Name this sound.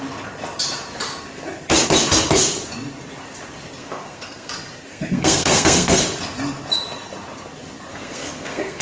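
punching bag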